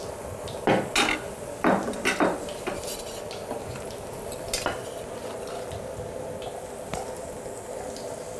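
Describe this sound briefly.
A few knocks of a wooden spoon against an enamel pot.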